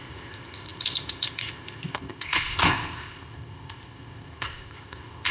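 Small plastic clicks and taps from a Logitech M330 wireless mouse and its USB receiver being handled: a quick run of light clicks about a second in, two louder clicks near the middle, then a few scattered ticks.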